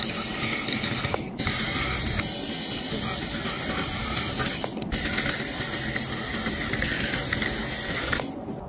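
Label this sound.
metal pick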